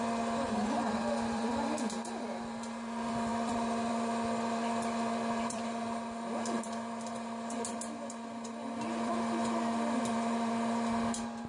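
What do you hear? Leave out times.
Hot-air popcorn popper running: its fan motor blows with a steady hum and whine.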